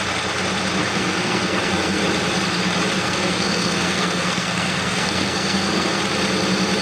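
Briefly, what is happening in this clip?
Metal lathe running while a short boring bar cuts inside the hole of a cast iron cylinder head casting: a steady motor hum with the hiss of the cut. The cut goes smoothly, which is what the switch to a boring bar that sticks out less was meant to achieve.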